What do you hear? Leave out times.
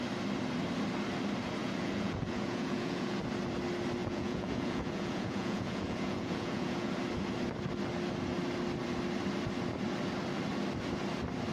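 Automatic train washing plant running: water spray and rotating vertical brush units with a steady mechanical hum, as a train creeps slowly into the wash.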